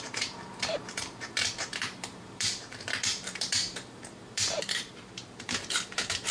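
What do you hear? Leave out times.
Utility knife blade scraping and shaving sagged support plastic off the edge of a 3D-printed PLA bearing race: a rapid, irregular run of short scraping clicks.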